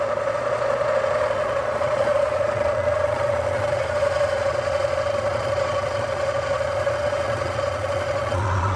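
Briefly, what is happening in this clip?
Halifax 524 metal lathe running and turning a shaft: a steady mechanical hum with a whine.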